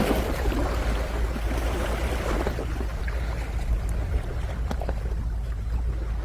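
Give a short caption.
Small sea waves washing and lapping against shore rocks.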